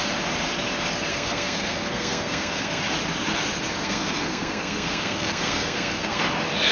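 Cloth duster wiping chalk off a chalkboard: faint, steady rubbing, a little louder near the end.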